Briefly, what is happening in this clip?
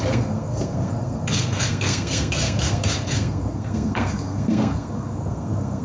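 Sheep hide being pulled off a hanging lamb carcass by hand.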